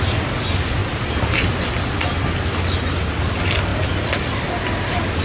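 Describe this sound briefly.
Small leaves being plucked by hand from thin stems into a plastic bowl: scattered faint clicks and snaps over a low steady hum.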